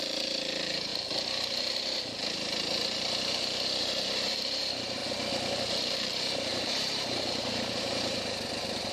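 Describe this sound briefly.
KTM XC-W off-road motorcycle engine running continuously under load, its level dipping and rising with the throttle.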